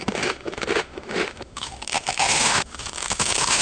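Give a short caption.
Crisp chips, Pringles potato crisps among them, bitten and chewed close to the microphone: loud, rapid crunching and crackling.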